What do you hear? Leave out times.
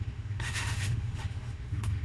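Metal spoon scraping rice from a nearly empty paperboard takeout box: many short, sharp scrapes and taps at an uneven pace, over a steady low hum.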